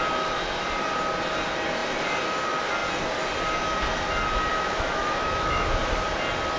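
Jet airliner engine noise: an even rush of air with a high whine held at one steady pitch.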